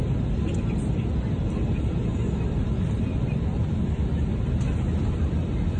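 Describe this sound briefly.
Steady low rumble of an airliner's engines, heard from inside the passenger cabin while the plane moves on the ground.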